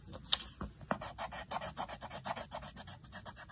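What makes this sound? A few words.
pencil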